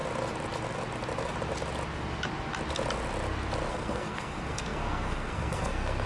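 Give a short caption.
Screwdriver backing small screws out of a circuit board in a plastic indicator housing.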